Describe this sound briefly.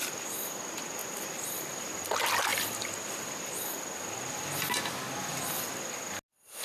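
A steady, thin, high insect-like trill runs under scattered light clicks and rustles.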